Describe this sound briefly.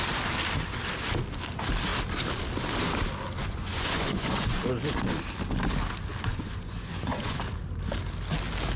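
Black plastic trash bag rustling and crinkling continuously as hands pull it open and rummage through the clothes inside it.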